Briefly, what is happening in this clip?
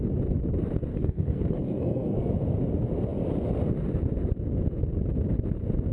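Steady wind rushing over the microphone of a camera on a paraglider in flight: a loud, deep, even rumble with no engine note.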